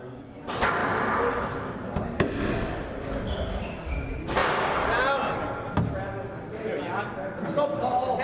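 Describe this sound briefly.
A squash rally: the ball is struck by rackets and smacks off the walls of a glass-backed court in a run of sharp knocks, with shoes squeaking on the wooden floor.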